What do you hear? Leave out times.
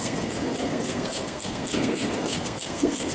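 Long fingernails scratching a dandruff-flaked scalp through the hair, in runs of quick scratching strokes with brief pauses between runs.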